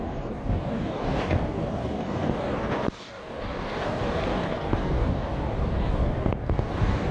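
Shallow sea waves washing in and running up over wet sand at the surf line, with wind buffeting the action camera's microphone and scattered sharp knocks. The sound drops away suddenly about a third of the way in, then swells back.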